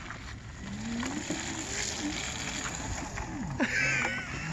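Daymak Eagle electric e-bike riding up over wet pavement, its motor whine rising and falling with speed. A brief high wavering squeal near the end as it pulls up and stops.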